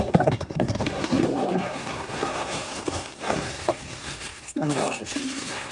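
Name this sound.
keys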